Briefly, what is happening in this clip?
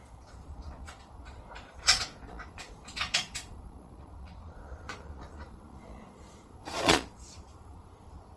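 Hand tool working on the metal bolts of a moped frame: scattered sharp clicks and knocks.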